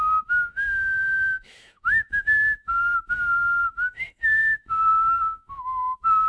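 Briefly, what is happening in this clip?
A tune whistled by a person: a string of short notes and a few longer held ones, each a single clear pitch, gliding between notes.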